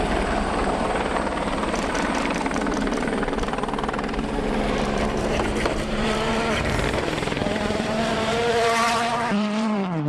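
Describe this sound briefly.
WRC Rally1 cars at full speed on gravel, their turbocharged four-cylinder engines revving hard, the engine note rising and falling with gear changes and lifts.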